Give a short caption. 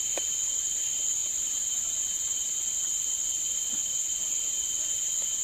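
Steady, high-pitched chorus of forest insects, an unbroken drone that holds the same level throughout.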